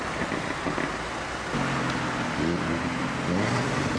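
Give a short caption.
Audi RS3's turbocharged 2.5-litre five-cylinder engine accelerating hard several times. The revs climb and drop at gear changes.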